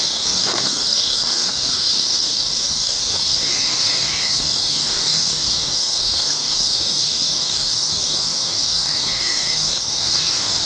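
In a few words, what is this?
insects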